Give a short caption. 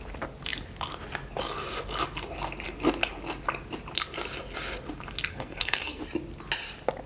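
Close-miked chewing and biting of spicy fried instant noodles, with mouth smacks throughout.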